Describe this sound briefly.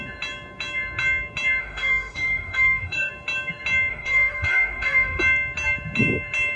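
Railway level-crossing warning bell ringing in an even, fast repeating pattern.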